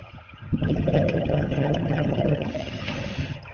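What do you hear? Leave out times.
Scuba sounds heard underwater.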